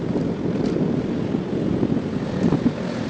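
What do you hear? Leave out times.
Wind and road noise from riding a bicycle through city streets, with a steady low rumble and scattered small clicks and rattles.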